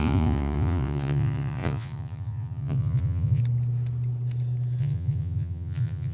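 A vehicle engine drones steadily and low, fading out near the end. Over it, the rear door of a Chevrolet Silverado crew-cab pickup is opened, its latch giving a couple of sharp clicks about one and a half and two and a half seconds in.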